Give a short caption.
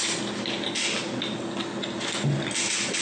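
Chewing of a loaded nacho.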